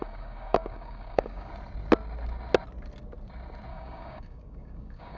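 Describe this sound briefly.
Steady low rumble of a car driving, heard from inside the cabin.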